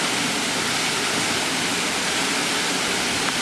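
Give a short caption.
Waterfall pouring onto rocks and into a shallow stream: a steady, loud rush of falling water.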